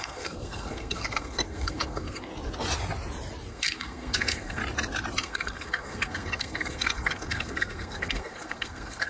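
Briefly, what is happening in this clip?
Bolts and hand tools clinking and rattling against a metal battery tray as it is bolted onto a bicycle frame's bottle-cage mounts: scattered knocks.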